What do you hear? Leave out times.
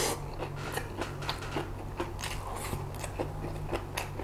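A person eating chewy cold spicy noodles (jjolmyeon) close to the microphone: wet chewing with many small mouth clicks, broken by several long noisy slurps of noodles.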